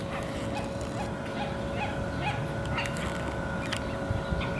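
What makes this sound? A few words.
grebe chick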